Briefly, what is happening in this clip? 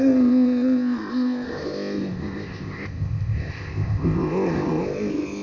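2016 Polaris Pro RMK 800 snowmobile's two-stroke twin under constant throttle changes in deep powder.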